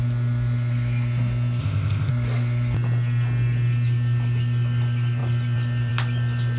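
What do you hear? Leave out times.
A steady low electrical hum.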